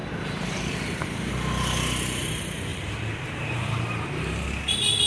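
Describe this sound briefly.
Street traffic: car and motorcycle engines running past in a steady rumble.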